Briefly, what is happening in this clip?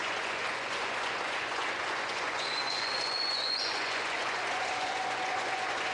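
A roomful of people applauding.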